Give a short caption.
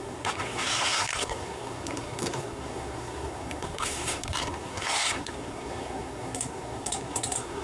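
Computer mouse and keyboard clicks.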